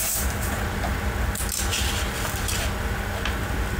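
A few faint light clicks and rustles as a clear plastic ruler and a vellum sheet are shifted into place on a cutting mat.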